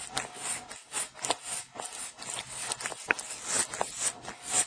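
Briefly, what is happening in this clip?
A white cat's tongue licking a human fingertip close to the microphone.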